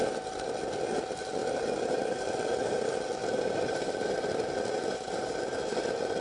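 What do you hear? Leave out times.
Stick-welding arc from a 1/8-inch E6010 (5P) electrode running an open root pass on steel pipe: a continuous crackle and hiss.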